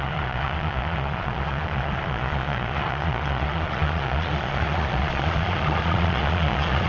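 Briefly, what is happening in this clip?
Steam locomotive No. 7903 'Foremarke Hall', a GWR Modified Hall 4-6-0, approaching with a passenger train, growing steadily louder.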